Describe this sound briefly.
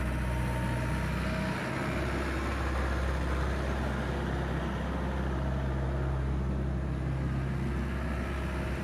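Doosan DH60-7 midi excavator's diesel engine running steadily while the boom and arm are worked, with a higher whine that comes and goes over the engine note.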